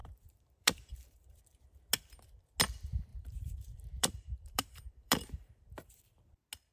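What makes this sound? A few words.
chopping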